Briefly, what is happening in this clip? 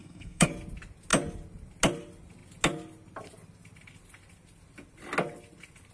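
Hammer blows on a steel bar set against the bucket pivot pin of a JCB 3DX backhoe.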